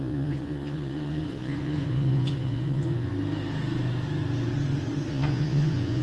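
A steady low mechanical hum, with a few faint taps of a metal serving spoon against the pan as the chicken is scooped out.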